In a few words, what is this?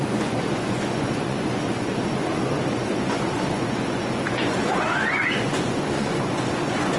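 room noise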